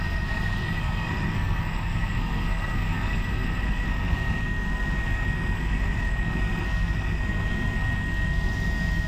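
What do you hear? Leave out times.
Helicopter's turbine engine and rotor running steadily, heard from a passenger's seat: a loud, even drone with a steady high whine on top.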